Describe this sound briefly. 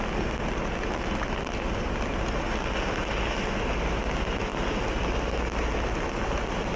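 Light rain falling, a faint even hiss dotted with many small, sharp drop ticks.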